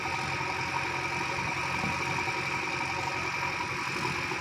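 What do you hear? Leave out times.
Diesel engine of a JCB 3DX backhoe loader running steadily under working load while its backhoe digs, with a steady high whine over the engine note throughout.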